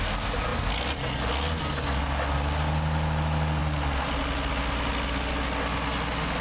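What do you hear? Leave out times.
John Deere 6920S tractor's diesel engine running as the tractor drives past close by, towing a bale chaser.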